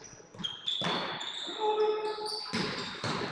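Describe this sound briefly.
Basketball game play: a ball being dribbled on a hardwood court with short, high sneaker squeaks as players cut and stop, and players calling out now and then.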